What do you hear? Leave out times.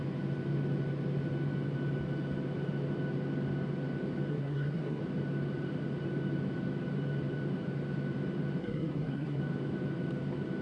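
Cabin noise of a Boeing 737-700 taxiing, its CFM56 turbofans running steadily at low power.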